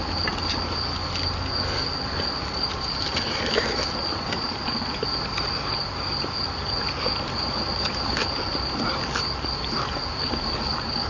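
Crickets trilling in a steady high-pitched, unbroken drone, with faint scattered clicks and rustles of hands handling food at the table.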